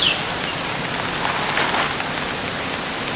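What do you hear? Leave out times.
Steady heavy rain falling, an even hiss.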